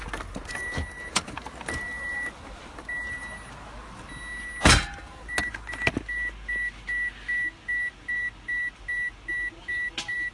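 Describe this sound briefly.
A car's interior warning chime.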